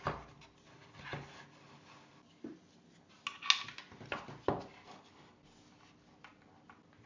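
Handling sounds inside a plywood speaker enclosure: a few scattered knocks, rubs and clicks as wires and a crossover board are pushed into the cabinet. Only faint ticks follow in the last couple of seconds.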